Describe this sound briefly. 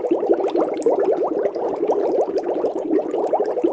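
Aquarium air bubbles bubbling steadily through water: a dense, continuous gurgle with many small pops.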